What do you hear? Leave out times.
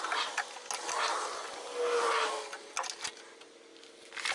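Irregular metallic clinks, clanks and scrapes: steel rods and brackets of a riding mower's deck linkage being handled and hooked back into place.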